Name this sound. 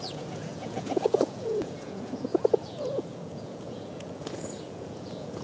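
pigeon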